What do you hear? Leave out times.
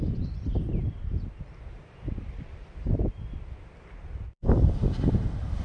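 Wind buffeting the camera microphone in uneven gusts, a low rumble that swells and fades.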